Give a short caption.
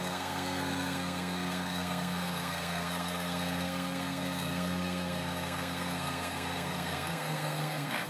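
Excavator diesel engines running steadily with a low drone.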